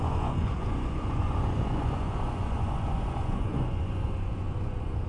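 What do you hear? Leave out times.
Royal Enfield Scram 411's air-cooled single-cylinder engine running on the move.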